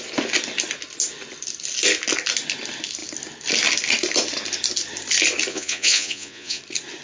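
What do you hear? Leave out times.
Plastic shrink-wrap being torn and crinkled off a cardboard toy box: irregular crackles and rustles.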